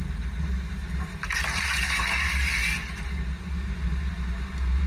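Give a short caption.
Old Range Rover driving slowly over a rough forest track, its engine and drivetrain a steady low rumble.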